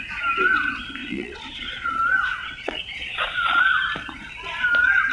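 A bird repeating a short call that rises and falls, about once a second.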